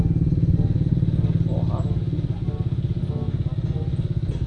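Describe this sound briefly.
A motorcycle engine idling with a steady, even pulse.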